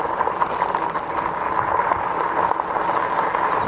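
Rad Rover 6 Plus fat-tire e-bike under way: steady running noise from the big tires on pavement and from the gears, with a steady whine at one pitch. It drops slightly just before the end.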